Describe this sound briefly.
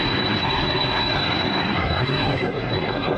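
Boeing 747's jet engines running as the aircraft taxis.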